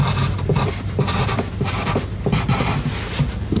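HB graphite pencil writing a short word by hand on a paper worksheet: a quick run of short, faint scratching strokes.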